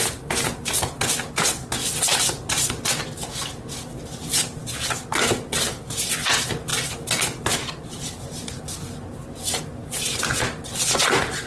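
A deck of tarot cards being shuffled by hand: a run of quick card flicks, about three a second at first, then sparser and uneven, with the loudest snap near the end.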